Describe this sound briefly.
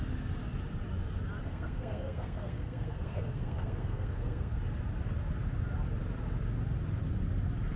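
Motorbike and car traffic passing on a city street, with a steady low rumble and people's voices mixed in.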